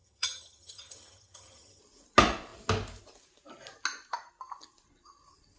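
Cutlery and dishes clinking: a few separate sharp knocks, the loudest about two and a half seconds in, then lighter taps with short ringing.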